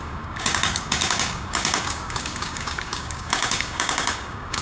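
Airsoft electric gun firing short full-auto bursts: rapid sharp clicking shots in about five quick bursts, with a pause of a second or so in the middle.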